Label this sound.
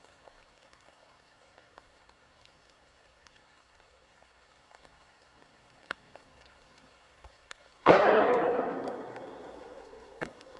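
rifle shot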